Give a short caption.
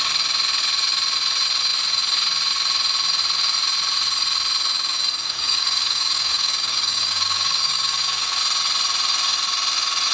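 Makita CC301D 12-volt cordless glass and tile cutter, a brushed-motor saw with a slow diamond blade, running with a steady high-pitched whine as it cuts into a thin glass bottle under its water feed.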